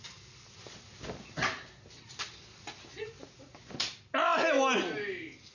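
A thrown playing card smacks sharply into something about four seconds in. A loud vocal exclamation follows straight away and lasts about a second.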